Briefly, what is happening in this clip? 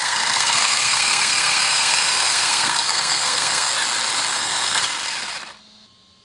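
Brushless electric motor spinning a three-speed model-car gearbox and the raised wheels in first gear, a steady electric whir.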